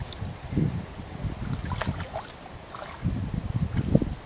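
Hands sloshing and splashing in shallow muddy water while groping for fish, in soft, irregular bursts with a few small clicks.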